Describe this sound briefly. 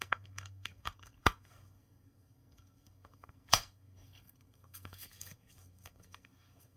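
Plastic Blu-ray case being handled: a string of irregular sharp clicks and snaps.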